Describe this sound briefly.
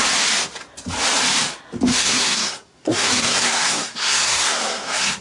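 Hands rubbing back and forth over a silkscreen transfer laid on a burlap board, smoothing the mesh down flat.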